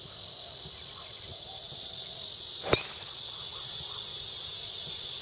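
A golf driver striking a teed ball once, a single sharp crack about two and a half seconds in, over a steady high-pitched insect chorus.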